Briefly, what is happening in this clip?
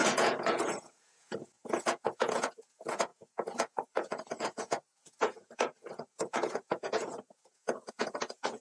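Wooden spoon stirring and mashing thick cabbage fufu in an aluminium pot, knocking and scraping irregularly against the pot's sides and bottom as freshly added oatmeal is worked in to bind the dough.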